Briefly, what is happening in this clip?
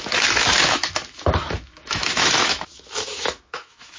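Paper packaging of an Apple iPhone 14 silicone case being torn open and handled: a run of irregular tearing and crinkling rips.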